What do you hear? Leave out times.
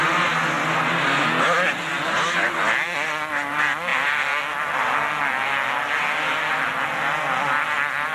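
Several two-stroke motocross bikes racing together, their engines revving up and down as a buzzing tangle of overlapping notes.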